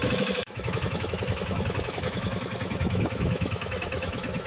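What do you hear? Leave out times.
Fishing boat's engine running steadily with a fast, even pulse.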